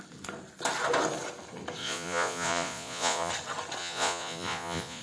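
Wooden spatula stirring and scraping a thick amla, sugar and cornflour paste around a kadhai, in irregular strokes with an occasional knock against the pan. The paste is being cooked on low-to-medium heat and stirred continuously to keep lumps from forming.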